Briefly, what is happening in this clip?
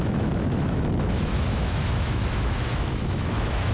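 Heavy wind buffeting on the microphone of a Yamaha R15 V3 sport motorcycle riding at highway speed, a loud steady rush with no clear engine note above it.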